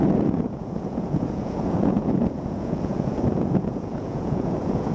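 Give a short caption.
Formula One powerboat at racing speed heard from on board: heavy wind rushing over the microphone, mixed with the outboard engine and the hull slapping and spraying across the water.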